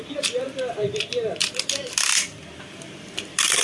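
Two short bursts of very rapid ratcheting clicks, about a second and a half apart, typical of a Beyblade ripcord launcher being worked.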